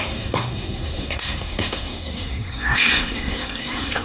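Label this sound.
food handling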